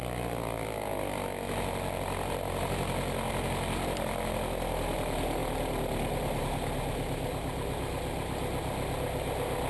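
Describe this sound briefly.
Single-engine light aircraft's piston engine running steadily at idle just after starting, a low drone with even harmonics.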